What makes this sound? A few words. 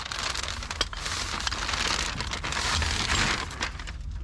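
paper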